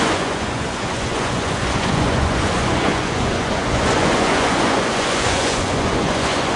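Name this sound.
sea waves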